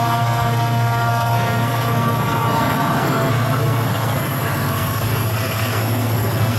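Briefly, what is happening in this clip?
EMD GT26CW-2 diesel-electric locomotive, with its 16-cylinder two-stroke EMD 645 engine, running steadily under load as it approaches, growing louder.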